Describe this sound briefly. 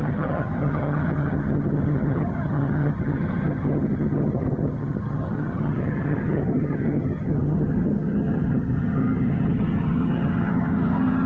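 Yamaha GPX 433 snowmobile's two-stroke engine running hard on a speed run.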